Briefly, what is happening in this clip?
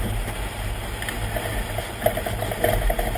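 Wind buffeting the microphone of a camera mounted on a Sigma 33 yacht sailing hard upwind, with water rushing along the hull.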